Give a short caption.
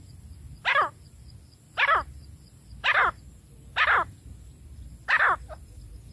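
Grey francolin calling.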